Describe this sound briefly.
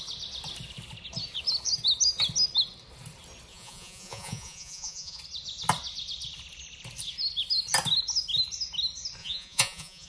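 A metal spoon stirring a thick yogurt raita in a stainless steel bowl, with a few sharp clinks as it knocks against the bowl.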